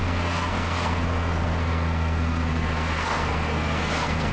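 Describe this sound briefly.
Car engine and road noise heard from inside the moving car's cabin.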